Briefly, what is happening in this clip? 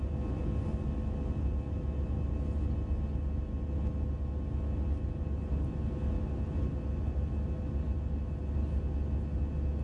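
Steady cabin noise of an Airbus A319 climbing after take-off, heard from a window seat beside the wing: a deep, even rumble of the jet engines and airflow with several steady whining tones over it.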